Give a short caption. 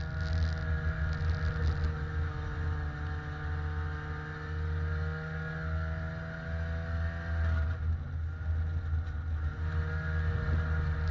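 Compact dirt-track race car's engine heard from inside the cockpit, running hard and loud with its pitch rising and falling slowly.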